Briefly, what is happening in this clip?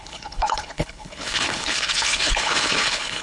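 Wooden spoon clicking lightly against an enamel bowl as a runny mixture is stirred.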